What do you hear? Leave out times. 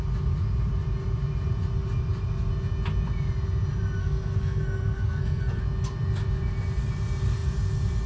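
Z 20500 double-deck electric train running, heard from the cab.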